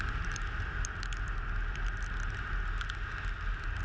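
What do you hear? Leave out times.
Rally car at speed on a special stage, heard through an outside-mounted camera.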